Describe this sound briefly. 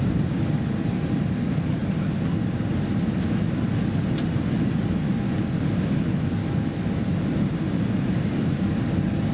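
Steady in-flight cabin noise of a Boeing 767-300 airliner: an even low roar of the engines and the air rushing past the fuselage, with a faint steady hum above it.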